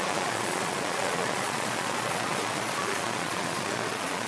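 Steady, even hiss of background noise, with faint indistinct voices now and then.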